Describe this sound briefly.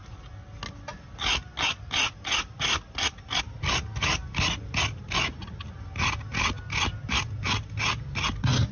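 Food being grated by hand.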